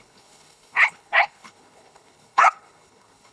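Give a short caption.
Hunting dogs giving tongue in short, high yelps while working a hare's scent through scrub.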